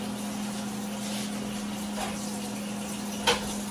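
Steady low hum of a running kitchen appliance, with a single sharp click about three and a half seconds in and a couple of faint knocks.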